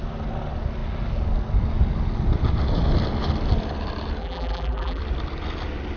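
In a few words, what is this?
wind noise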